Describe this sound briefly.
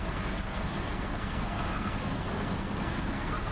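Fire truck's engine running steadily, a heavy steady rumble under a dense rushing noise.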